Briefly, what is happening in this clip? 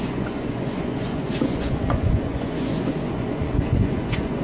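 Mr. Coffee espresso machine's steam wand steaming milk in a glass jar, a steady low rumbling hiss with a few light clicks and knocks.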